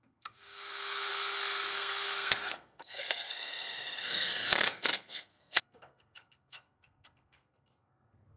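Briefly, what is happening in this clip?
Cordless DeWalt 20V impact driver with a drill bit boring through a small metal bracket clamped in a bench vise, in several separate bursts. Some bursts come as quick, even pulses of the trigger and others run steadily, with the pitch sweeping up and down as the bit cuts.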